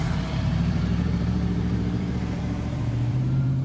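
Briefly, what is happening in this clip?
Ford pickup trucks driving past one after another, their engines revving as they pull away.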